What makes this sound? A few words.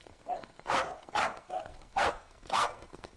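dog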